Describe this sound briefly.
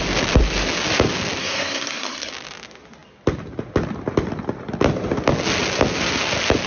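Consumer fireworks going off.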